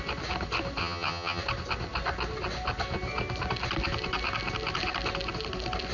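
Pointed wooden stylus scratching the black coating off scratch-art paper in quick, short strokes, several a second.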